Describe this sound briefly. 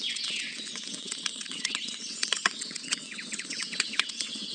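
Wood campfire crackling, with frequent sharp snaps from the burning logs, over birds singing in repeated chirping phrases.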